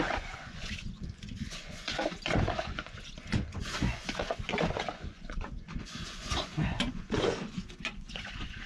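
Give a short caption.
Water sloshing and splashing, with irregular knocks and clatters.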